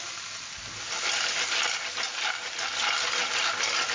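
Mussels in their shells sizzling and crackling in a hot pan, the shells clattering against the pan as it is tossed. The crackle grows denser and louder about a second in.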